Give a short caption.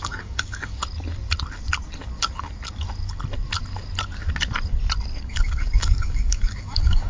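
Close-up eating of spicy fried snails: chewing and wet mouth sounds, with many small sharp clicks of snail shells knocking against each other and the metal pan.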